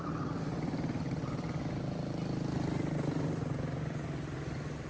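Several quarter midget race cars with small single-cylinder Briggs & Stratton Animal engines drone together as they circle the oval. The sound swells about three seconds in as cars pass close by.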